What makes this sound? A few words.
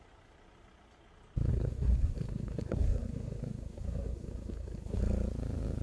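cat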